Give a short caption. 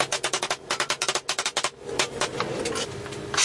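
An empty tin paint can and its metal lid being handled and fitted: scattered metallic clicks, taps and knocks.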